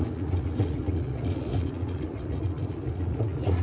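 Miniature steam railway train running along the track, heard from on board: a steady low rumble of the wheels on the rails with faint scattered clicks.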